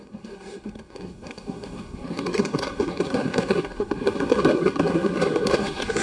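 Claws scratching and dragging down a surface, a dense crackly scratching that starts near silence and grows steadily louder, with a short squeak near the end.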